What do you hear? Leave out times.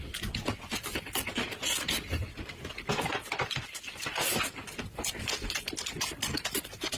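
Eating sounds of two people: close chewing, lip smacks and crisp crunching, with small clicks of chopsticks against plates, in a steady run of short clicks and crackles.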